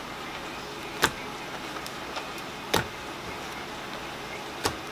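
Hot hard candy being pulled on a wall-mounted metal candy hook to work air into it: three short knocks about every couple of seconds as the candy rope is thrown over and worked against the hook, over a steady hum.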